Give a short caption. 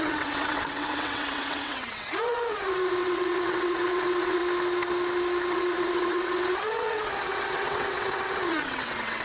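Electric motor and propeller of an RC plane whining, the pitch rising and falling with the throttle.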